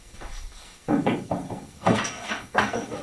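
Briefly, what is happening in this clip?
Hard parts being handled on a wooden workbench: a handful of irregular knocks, clacks and scrapes.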